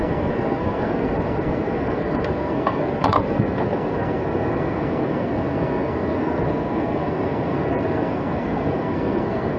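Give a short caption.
Steady rushing noise of river water.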